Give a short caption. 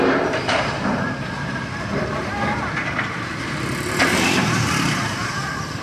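A hydraulic excavator's diesel engine runs steadily as it demolishes a shop building.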